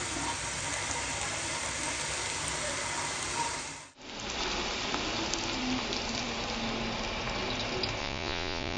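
Butter sizzling under slices of bread frying in a pan: a steady hiss. It cuts off abruptly about four seconds in and a similar steady hiss follows.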